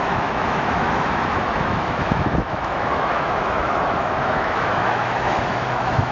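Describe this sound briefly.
Steady jet airliner engine noise: a continuous rushing hiss with a low rumble beneath, holding at the same level throughout.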